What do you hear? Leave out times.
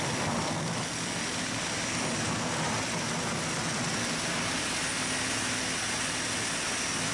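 Heavy construction machinery, including a Case skid steer loader and a street sweeper truck, running steadily.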